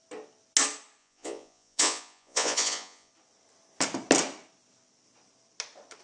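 A small hammer striking a handsaw tooth over the bevelled side of a second hammerhead used as an anvil, setting the tooth. About seven sharp metallic taps with short ringing tails, the loudest around two and four seconds in, then two lighter clicks near the end.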